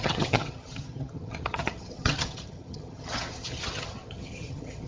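Hands handling small cosmetic boxes and rummaging in a sequined makeup bag: a few short rustles, crinkles and light clicks, irregularly spaced.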